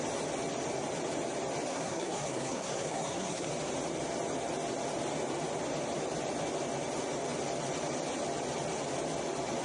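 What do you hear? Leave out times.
Steady in-cockpit noise of a Blue Angels F/A-18 jet in flight: engine running with rushing air, with a few steady high tones over it.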